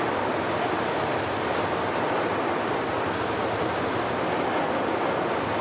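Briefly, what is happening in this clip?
Steady rushing noise of wind and sea waves, even at a constant loudness. No engine whine or other pitched sound stands out.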